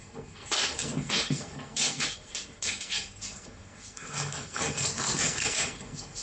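Knife cutting and scraping brined herring on newspaper, with the paper rustling under the hands: a string of short, irregular scrapes and rustles.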